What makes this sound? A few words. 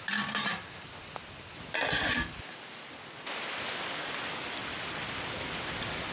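cookware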